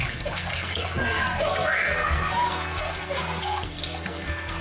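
Bathroom sink tap running while water is splashed over a child's face by hand. About one and a half seconds in, the child's voice whimpers briefly, rising and falling.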